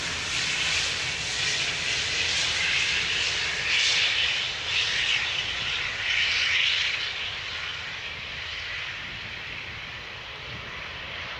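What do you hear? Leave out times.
Airbus A350-900 airliner's Rolls-Royce Trent XWB jet engines during the landing rollout. A steady low rumble comes first.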